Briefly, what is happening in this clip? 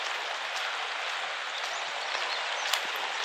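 Steady rain falling, an even hiss with many scattered drop ticks.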